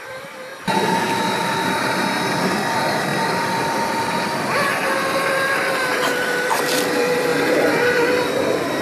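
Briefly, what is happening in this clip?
Axial SCX6 1/6-scale RC crawler's electric motor and geared drivetrain whining steadily as it crawls over rock.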